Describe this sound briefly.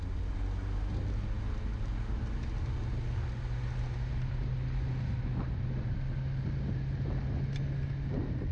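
An off-road 4x4's engine runs steadily as the vehicle drives over snow, with wind noise on the microphone.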